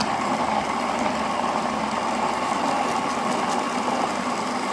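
Electric blender motor running steadily, churning a thin semolina baghrir batter.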